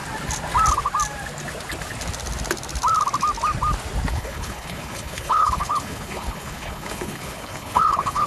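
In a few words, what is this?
animal call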